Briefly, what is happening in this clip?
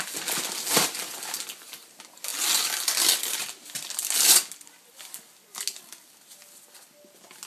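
Christmas wrapping paper crinkling in irregular bursts as a baby grabs and pulls at a wrapped present.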